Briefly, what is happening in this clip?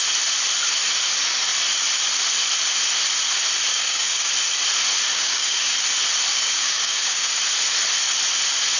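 Water spraying under pressure from a leaking pipe: a steady, high-pitched hiss.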